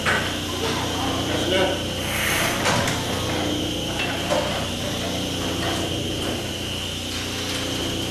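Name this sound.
printing press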